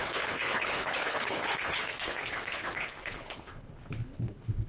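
Audience applauding, the clapping thinning out and dying away about three and a half seconds in, leaving a few scattered claps.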